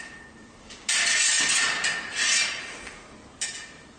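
Steel saber blades scraping along each other in binds during thrusts: a sharp clash at the start, then a long grating slide about a second in and shorter ones after it, with a faint ring from the steel.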